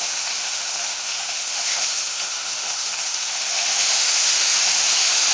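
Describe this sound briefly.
Masala-coated rohu fish pieces deep-frying in hot oil in a steel kadai.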